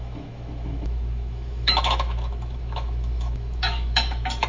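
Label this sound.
bolts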